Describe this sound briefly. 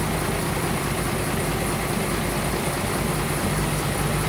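Heavy dump truck's diesel engine running steadily.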